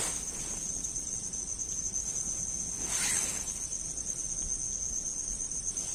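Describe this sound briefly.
Steady high-pitched insect trilling, a chorus of crickets or similar insects, with a few faint knocks from handling fishing gear.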